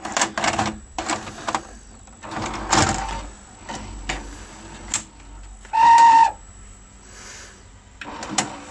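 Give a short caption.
VHS cassette being pushed into an NEC VN-31 video cassette recorder, its loading mechanism drawing the tape in and threading it: a series of mechanical clicks, clunks and short motor whirs.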